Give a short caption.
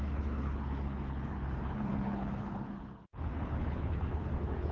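Steady highway traffic noise, motor vehicles running past with a low engine hum under the tyre noise.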